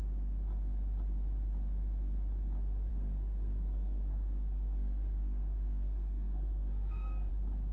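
Steady low hum at an even level, with one brief higher-pitched tone about seven seconds in.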